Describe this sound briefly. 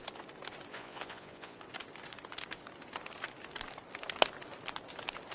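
Wood fire crackling, its logs burned down to ash and glowing embers: irregular sharp pops and snaps over a soft hiss.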